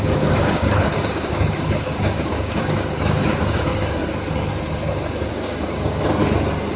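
Combine harvester running steadily at work, a loud, dense mechanical drone, while its unloading auger pours threshed wheat into a tractor trolley.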